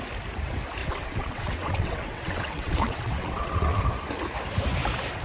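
Wind buffeting the microphone over the flow of a muddy river, with faint splashing and gurgling as a plastic bottle is held under the surface and fills with river water.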